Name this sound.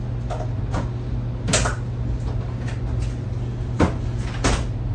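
kitchen knocks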